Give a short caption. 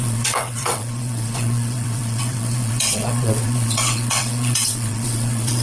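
Spoons clinking and scraping on plates during a meal.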